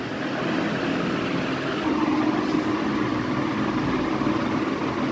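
Steady mechanical hum of room background noise, a little stronger from about two seconds in.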